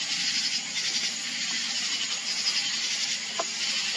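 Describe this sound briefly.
Night insects chirping in a steady, rhythmic chorus of high-pitched pulses.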